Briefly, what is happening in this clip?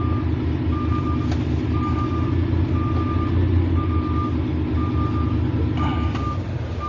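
Semi-truck tractor's diesel engine running while it reverses.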